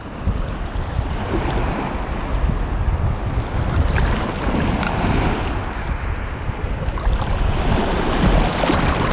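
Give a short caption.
Lake water sloshing and gurgling around a waterproof camera at the surface, with a steady low rumble.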